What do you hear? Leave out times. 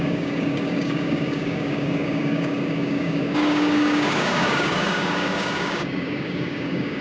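New Holland T6.180 tractor's six-cylinder engine running steadily under way, heard from inside the cab with a steady droning hum.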